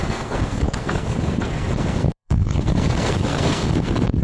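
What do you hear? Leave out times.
Wind buffeting the microphone over the wash of the sea against a rocky shore.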